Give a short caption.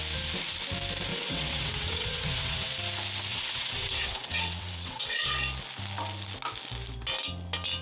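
Pieces of fresh red bell pepper sizzling as they fry in a wok.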